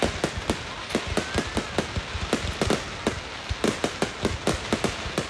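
Aerial fireworks bursting in a rapid, irregular string of sharp bangs, several a second.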